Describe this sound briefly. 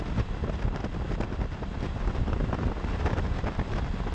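Steady wind rush buffeting the microphone of a motorcycle riding at freeway speed, with the 2016 Honda CB500X's engine and road noise running underneath.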